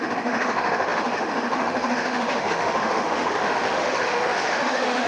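Narrow-gauge steam locomotive and its train of coaches running past close by, with steam hissing from low beside the cylinders. The noise swells as the train draws level about half a second in, then holds steady and loud.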